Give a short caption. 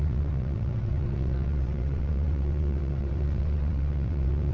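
Inside a JNR-era 455/413-series electric express train pulling slowly away from a station: a steady low rumble of the running gear and motors.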